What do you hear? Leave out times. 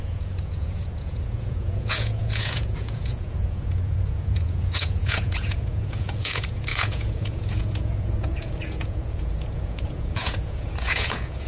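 A large knife cutting a bamboo shoot free at its base and dry bamboo leaves crackling as it is handled.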